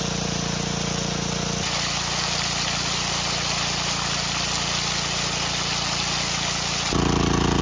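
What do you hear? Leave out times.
Engine of a water pump running steadily.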